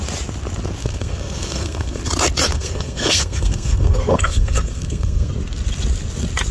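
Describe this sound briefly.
Small fire of dry leaves and split pine 2x4 kindling crackling.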